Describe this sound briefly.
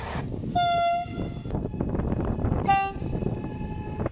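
Italian passenger trains sounding their horns as they approach and run through stations. There are several horn blasts of different pitches.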